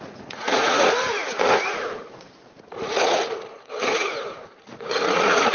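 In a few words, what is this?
chainsaw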